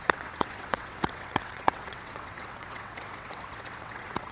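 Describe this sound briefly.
Audience applauding, a steady patter of many hands.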